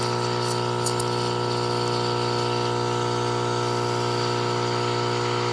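Rancilio Silvia Pro X dual boiler espresso machine frothing milk and pulling a shot at the same time: a steady hiss from the steam wand in the milk pitcher, over the even hum of the machine's vibratory pump during extraction.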